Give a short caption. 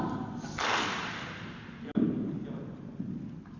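Wooden baseball bat hitting pitched balls.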